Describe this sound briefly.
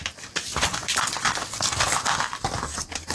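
Small pieces of paper being crumpled by hand, one after another, into balls around dog treats: irregular bouts of crinkling with short pauses between them.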